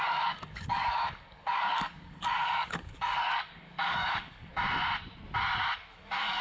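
Truck crane's reversing alarm beeping steadily, about three beeps every two seconds, over the low rumble of its diesel engine as it backs onto the mats.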